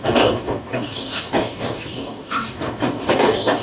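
A 1991 Suzuki Vitara's four-cylinder petrol engine being turned over slowly by hand through the raised rear wheel and the drivetrain in gear, with the ignition off, so it does not fire. About five uneven mechanical surges, the strongest near the start and near the end, as the engine draws fuel and air into its cylinders.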